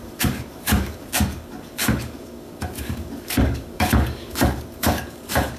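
Chef's knife chopping ramps on a wooden cutting board: the blade knocks on the wood in a steady rhythm of about two strokes a second, with a short pause near the middle.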